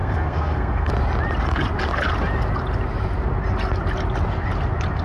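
A dog moving about in a small plastic tub of water, with faint splashes and sloshing over a low steady rumble. A couple of slightly louder splashes come around one and a half seconds in.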